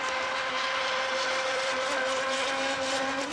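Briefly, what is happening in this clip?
Radio-controlled racing boat engines running flat out on open water, a steady high-pitched whine that wavers slightly in pitch.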